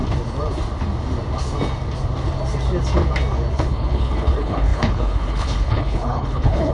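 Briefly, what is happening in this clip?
Steady low drone of a Cummins L9 inline-six diesel bus engine idling, heard inside the cabin of an Alexander Dennis Enviro500 MMC double-decker waiting at a stop, with scattered clicks and rattles.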